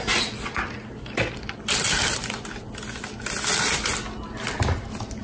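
A fork scraping and crinkling against a paper plate as it cuts through meatballs and lettuce: a few short crinkly bursts, with a sharp click about half a second in.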